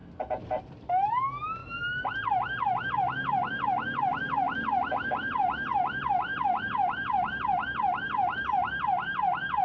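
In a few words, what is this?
siren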